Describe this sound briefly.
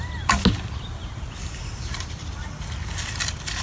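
A 60 lb longbow loosed.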